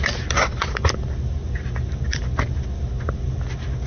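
A leather handbag being handled: about four sharp metallic clicks in the first two and a half seconds, from its metal rings, chain and zipper knocking together, with light rustling between.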